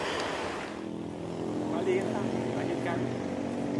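A steady engine hum starts about a second in, after a short stretch of hissing noise, with a few brief higher sounds over it.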